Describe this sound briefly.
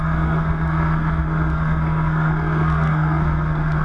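Engine of the vehicle carrying the microphone running at road speed.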